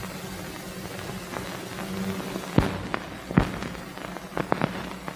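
Hiss and low hum of an old optical film soundtrack, broken by a few sharp clicks and pops typical of film splices and print damage. The two loudest come about two and a half seconds in and just under a second later, with smaller ticks near the end.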